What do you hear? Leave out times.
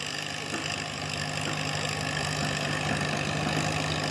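Farmall farm tractor's engine running steadily under load while it drags a weight-transfer pulling sled.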